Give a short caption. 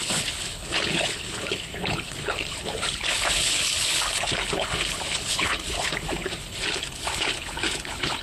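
Dry grass and brush crackling and rustling under a person's feet and hands, in irregular bursts, as he climbs down a grassy, muddy canal bank.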